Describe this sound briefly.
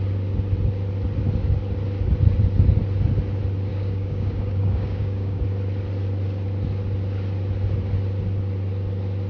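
Motorboat engine running at a steady drone.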